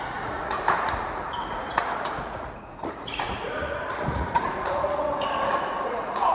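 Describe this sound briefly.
Badminton rackets striking shuttlecocks, sharp irregular hits from several courts at once, over background chatter of voices in a large hall.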